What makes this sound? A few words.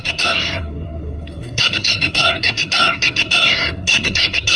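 cockatiel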